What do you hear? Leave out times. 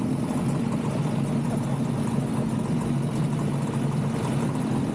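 Several two-stroke motorcycle engines idling together.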